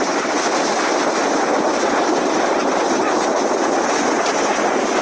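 Ocean surf breaking and washing up a sandy beach: a steady, unbroken rushing hiss of waves and foam.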